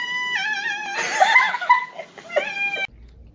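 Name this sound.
kitten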